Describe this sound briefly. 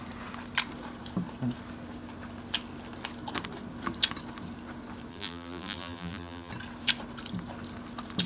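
Close-miked chewing and mouth sounds of people eating grilled yellowfin tuna and rice by hand.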